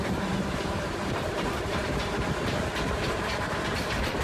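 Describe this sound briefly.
Train running along the tracks, heard from inside the carriage, with wheels clacking over rail joints.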